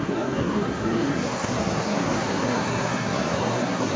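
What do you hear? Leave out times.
Steady city street traffic noise.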